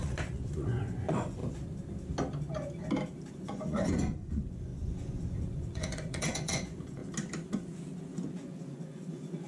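Scattered metal clinks and knocks as a steel gas pipe with a brass fitting is handled and set against the wall in metal pipe straps, with a quick run of clinks about six seconds in. A low steady hum sits underneath and drops away about eight seconds in.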